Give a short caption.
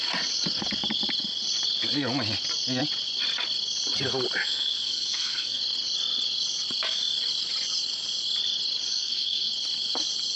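A steady, pulsing high-pitched chorus of night insects, crickets among them.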